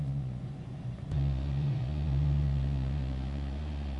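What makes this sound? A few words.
engine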